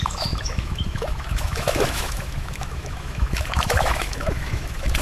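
A hooked rainbow trout thrashing and splashing at the surface of a shallow creek as it is played toward the net, several splashes over a steady low rumble and running water.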